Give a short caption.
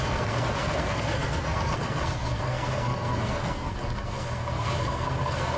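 Evinrude 150 two-stroke V6 outboard on a bass boat running at low throttle with a steady hum.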